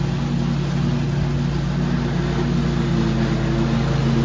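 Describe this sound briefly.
Scag Tiger Cat II zero-turn mower's engine running steadily while mowing thick grass.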